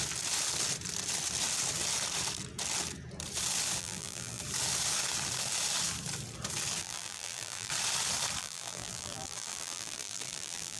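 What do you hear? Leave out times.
Dry sand-and-cement lumps crumbled by hand and sifted down as powder and grit: irregular gritty crumbling and trickling hiss that comes and goes in uneven spells. The paper sheet lining the tub crinkles under the hands and the falling grit.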